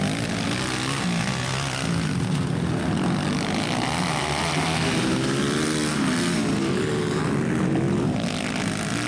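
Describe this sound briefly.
Engines of 230cc four-stroke dirt bikes racing, revving up and falling back again and again as the riders accelerate and brake through the track's corners.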